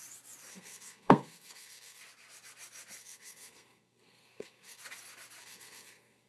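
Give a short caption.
Sandpaper rubbed back and forth by hand over the composite shaft of a Bauer Total One NXG hockey stick, taking the printed lettering off before painting.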